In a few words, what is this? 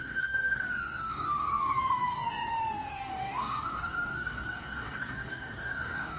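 ambulance siren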